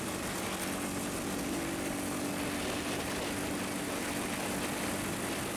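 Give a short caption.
Steady drone of a vehicle's engine at cruising speed, mixed with wind and road noise.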